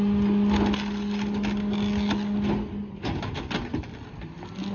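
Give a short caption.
Heil 5000 rear-loader garbage truck running its packer: the engine is held at raised revs under a steady hydraulic whine.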